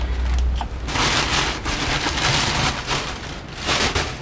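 Thin plastic bag rustling and crinkling as it is pulled off a boxed RC motorbike: one long rustle starting about a second in, and a shorter one near the end.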